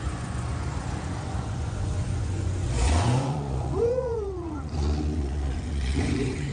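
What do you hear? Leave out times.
Car engines running at low idle.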